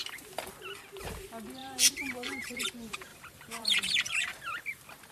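Caged birds chirping and squawking, short wavering calls and higher chirps one after another, over faint voices.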